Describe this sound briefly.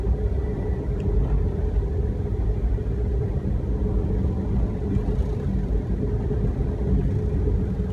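Passenger train running along the tracks, heard from inside the car: a steady low rumble with a constant hum.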